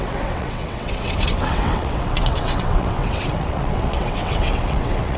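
Handling a bundle of thin gold craft wire strands strung with glass seed beads: faint rustling with short scratchy clicks, clustered about a second in and again around two and a half seconds in, over a low steady background hum.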